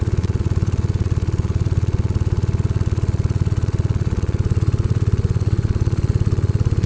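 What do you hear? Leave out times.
1975 Case 224 garden tractor's engine running steadily while it powers a homemade hydraulic log splitter.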